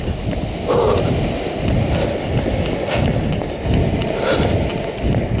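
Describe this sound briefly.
Footsteps on a concrete floor and gear rubbing against a body-worn camera as the wearer walks, heard as a dull rumble with a pulse at each step.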